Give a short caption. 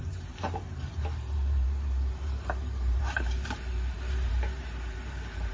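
Wooden spoon stirring sautéing meat in a stainless steel stockpot, with a few irregular knocks and scrapes of the spoon against the pot, over a low rumble.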